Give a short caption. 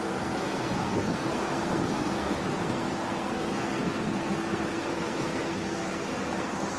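A line of motorhomes driving past one after another, a steady mix of engine hum and road noise.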